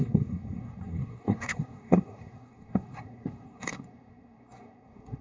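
Footsteps and shuffling of high-top basketball sneakers on a wooden deck close to the microphone: a dozen or so irregular thumps and knocks that thin out near the end.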